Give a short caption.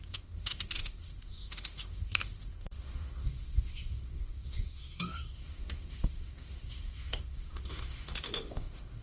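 Raw potatoes being peeled and sliced with a kitchen knife and the pieces laid into a pot: a run of small clicks and scrapes.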